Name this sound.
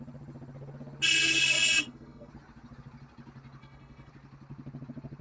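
motorcycle engine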